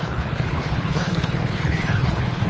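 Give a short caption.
Outdoor ambience: a steady low rumble and hiss, with a few faint short high chirps.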